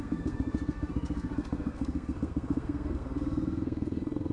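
Bajaj Pulsar NS200's single-cylinder engine running at low riding speed, a rapid even pulsing beat; about three seconds in the note steadies and firms up.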